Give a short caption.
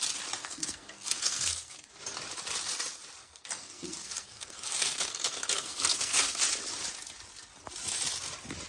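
Crisp fried papad crackling and snapping as it is crumbled by hand into small pieces, in bursts with short pauses.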